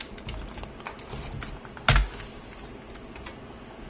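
Computer keyboard being typed on: scattered light key clicks, with one louder knock about two seconds in.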